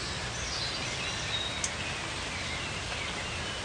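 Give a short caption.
Outdoor ambience at dusk: a steady hiss of background noise with many short, high bird chirps and calls scattered throughout.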